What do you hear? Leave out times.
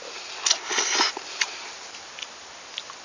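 A man eating noodles with bamboo chopsticks and a metal spoon.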